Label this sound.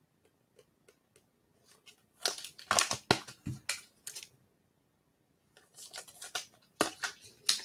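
trading cards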